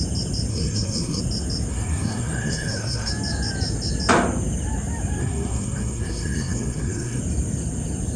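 Night crickets chirping in regular runs, about six chirps a second with short gaps, over a steady low background noise. A single sharp click sounds about halfway through.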